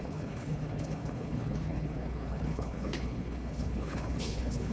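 A bunch of keys jangling in a hand, with a few light clicks and clinks, over a steady low hum.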